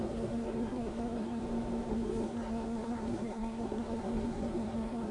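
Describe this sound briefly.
Steady electrical hum with a few fixed tones, from powered metering test equipment running a live test.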